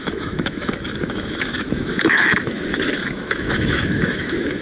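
Inline skate wheels rolling on a hard rink surface during roller hockey, with many sharp clacks of sticks and puck scattered through it and a short hiss a little after two seconds in.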